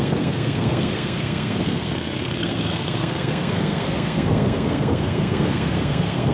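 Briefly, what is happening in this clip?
Wind buffeting the microphone of a moving motorcycle, over the hum of its engine and the surrounding motorbike traffic.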